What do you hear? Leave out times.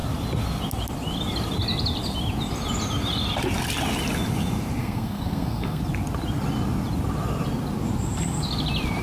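Lakeside outdoor ambience: a steady low wind rumble on the microphone, birds chirping now and then, and a few sharp clicks.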